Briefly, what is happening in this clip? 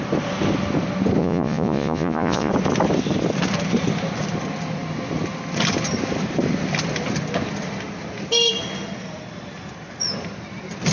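Road traffic heard while riding in a rickshaw: steady engine and road noise.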